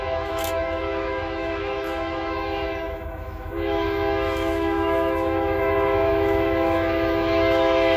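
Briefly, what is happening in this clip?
Diesel freight locomotive's multi-note air horn sounding as the train approaches. It gives two long blasts, a short one and two more long ones, growing louder as the locomotive nears. This is the standard grade-crossing signal.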